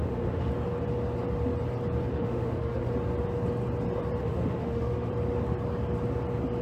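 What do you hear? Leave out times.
Onboard running sound of a JR Kyushu 783 series electric express train, heard inside motor car KuMoHa 783-7: wheels rumbling on the track under a steady hum.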